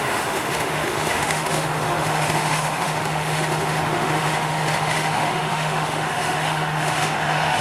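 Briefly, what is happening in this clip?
Twin piston-engine Cessna 402 taxiing close by, engines and propellers running with a steady drone.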